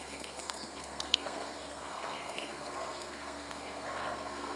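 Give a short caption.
Hoofbeats of a quarter horse gelding under saddle on arena sand.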